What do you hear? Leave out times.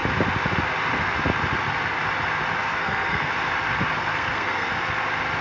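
Boat travel lift's engine running steadily as it lowers a fishing boat into the water.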